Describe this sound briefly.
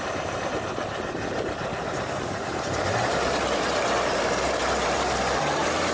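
Kubota DC60 combine harvester's diesel engine running, first at a lower steady speed.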